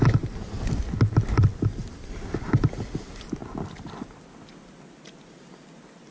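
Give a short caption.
Irregular knocks, thumps, scrapes and splashing as a small bass is hooked and fought on a bamboo rod and baitcasting reel.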